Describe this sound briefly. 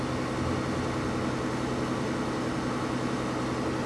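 A car engine idling steadily: an even, low hum with a steady hiss over it, unchanging throughout.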